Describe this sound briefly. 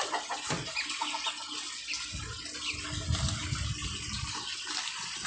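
Silver Sebright bantam chickens making short clucks and calls over a steady background hiss.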